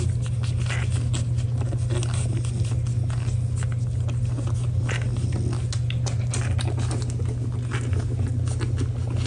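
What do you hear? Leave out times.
Week-old French bulldog puppies suckling at their mother: a steady run of small sucking and smacking clicks over a steady low hum.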